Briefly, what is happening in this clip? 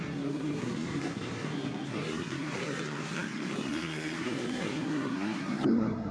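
Dirt bike engines revving up and down repeatedly as the bikes are ridden around a motocross track. The sound changes abruptly several times, as between cut-together clips.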